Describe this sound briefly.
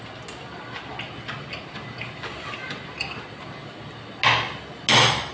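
Metal spoon knocking against a ceramic bowl: a few light scattered clicks.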